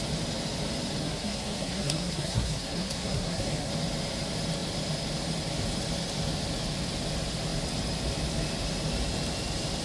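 Aircraft engines running steadily at low power during taxi: an even low rumble with a faint steady high whine over it.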